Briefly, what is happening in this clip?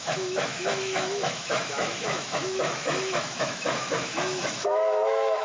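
Steam locomotive at work.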